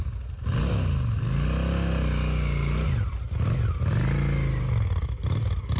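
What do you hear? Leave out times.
Honda Shadow motorcycle's V-twin engine revved several times as the bike pulls away, the pitch rising and falling with each blip of the throttle.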